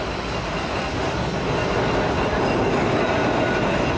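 Blackpool 'Boat' tramcar running along the track, heard from its open deck: a steady rumble and rush of wheels on rail, growing a little louder about two seconds in.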